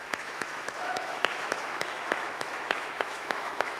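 Audience applauding: a dense patter of many hands clapping, with single sharp claps standing out.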